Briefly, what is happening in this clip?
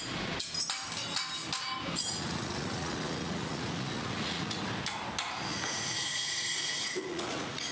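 Wooden mallet beating the edge of a galvanized steel sheet over a steel rail to fold a flange.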